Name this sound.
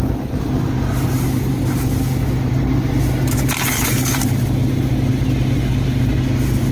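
machinery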